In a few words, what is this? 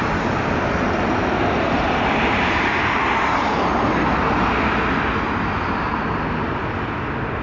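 engine noise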